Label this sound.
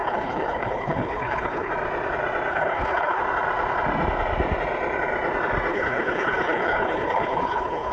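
RC truck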